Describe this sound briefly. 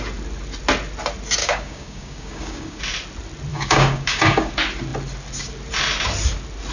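Scattered light metallic clicks and taps from a MacBook Pro's aluminium bottom case being fitted back on and its small pentalobe screws being handled and driven with a screwdriver.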